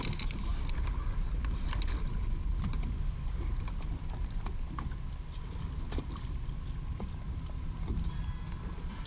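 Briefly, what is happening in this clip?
Handling noise from a landing net being worked at the boat's side.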